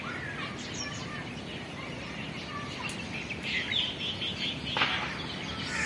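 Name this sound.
birds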